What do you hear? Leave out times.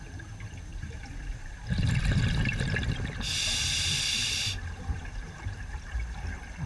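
Scuba diver breathing underwater through a regulator.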